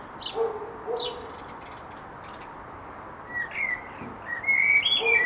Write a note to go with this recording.
Dogs barking, birds singing, lawnmowers, DIY and the nearby busy Galway-Headford road as heard from the back garden of a house I had been living in for three months and have since moved out of, in the quiet neighbourhood of Riverside. This estate was built on top of an old city dump, some of the houses (including mine) had suffered some major infrastructural damage due to land sinkage. Recorded with a Zoom H1 on the windowsill of my ground-floor window.